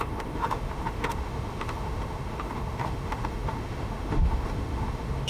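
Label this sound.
hand tools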